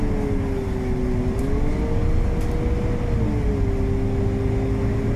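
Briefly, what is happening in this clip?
Volvo B9TL bus heard from inside the lower deck while driving: the Volvo D9B engine and its very loud radiator cooling fan give a steady drone with a strong whine.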